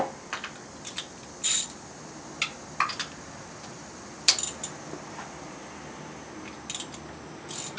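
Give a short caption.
Metal hand tools and engine parts clinking and clicking in short, scattered knocks while a spark plug wire and spark plug are pulled from a car engine.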